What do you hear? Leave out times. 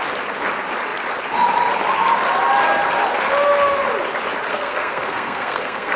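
Added audience-applause track: a crowd clapping steadily.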